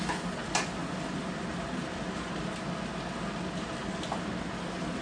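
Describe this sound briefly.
Oil sizzling steadily in a steel kadai as a potato chop deep-fries.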